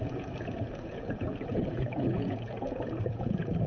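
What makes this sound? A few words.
water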